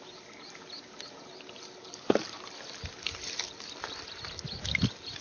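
Wet mud squelching and water dripping as a hand digs into a muddy puddle, with a sharp slap about two seconds in and busier splashing near the end.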